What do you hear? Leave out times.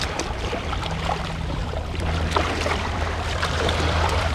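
Gentle water lapping at the shoreline rocks, with scattered small clicks and splashes, over a steady low hum.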